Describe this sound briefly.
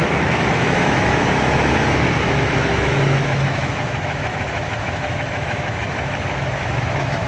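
Road traffic close by: motorbike engines and a small box truck driving past, with engine and tyre noise.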